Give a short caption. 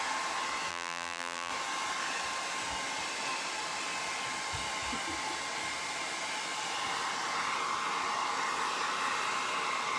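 Hand-held hair dryer blowing steadily, with a steady whine from its motor, drying wet glaze on a painted ceramic piece.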